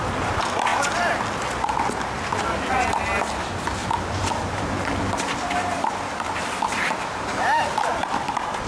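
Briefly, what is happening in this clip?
Voices of players and onlookers talking and calling out, with irregular sharp smacks of a small rubber handball struck by hand and rebounding off the wall during one-wall handball play.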